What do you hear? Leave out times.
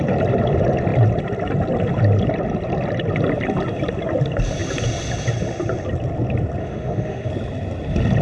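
Underwater ambience through a camera housing.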